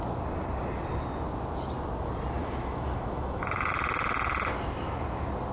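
Red-bellied woodpecker giving a single rolling churr call, a loud rapid trill lasting about a second, a little past halfway. Faint high bird chirps and a steady low rumble lie underneath.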